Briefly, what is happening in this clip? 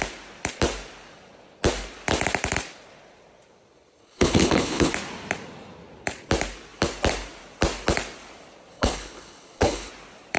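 BDH Elemental 49-shot 500g fireworks cake firing: a long string of sharp bangs as the shots launch and break, each with a short echoing tail. The bangs come in quick runs broken by three short pauses.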